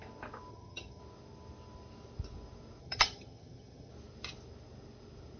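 A few faint, irregular clicks and taps of dishware as a plate is tilted over a glass baking dish and food is scraped off it, one sharper click about two and a half seconds in.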